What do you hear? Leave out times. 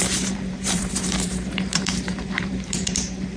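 Soft rustling of a nitrile-gloved hand and a few sharp clicks from pliers pressing a small magnet into the hole of a 3D-printed plastic ball.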